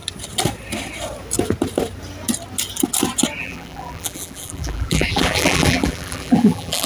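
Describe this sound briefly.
Dry leaves and ash crackling and crunching as leaf-wrapped dough balls are handled and turned with a stick on a smouldering dung-cake fire: many irregular small clicks, with a few louder rustles.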